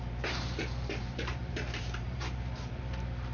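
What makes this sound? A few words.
hum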